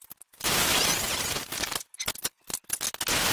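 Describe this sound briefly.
Angle grinder cutting into steel clamped in a bench vise, heard in several abrupt runs of grinding broken by short gaps and a choppy stretch.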